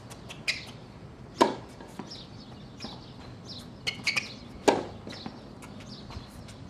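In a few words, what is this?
tennis racket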